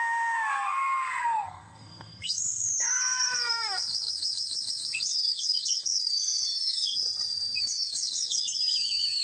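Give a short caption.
Pigeon flyers' loud whistles, long warbling calls that slide downward in pitch, mixed with drawn-out shouted calls to a flock of pigeons circling overhead.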